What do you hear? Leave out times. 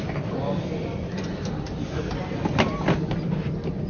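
A standing Thalys high-speed train on the platform, its equipment giving a steady hum with high whines.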